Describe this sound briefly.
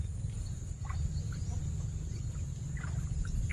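A steady high insect drone, with irregular short splashes and sloshing as a person wades through shallow, muddy floodwater and crouches in it.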